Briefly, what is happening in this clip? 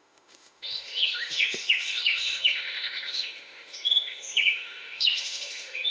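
Recorded forest birdsong played through the speaker of an ANFURIG HFD-600 white noise machine: many birds chirping and singing.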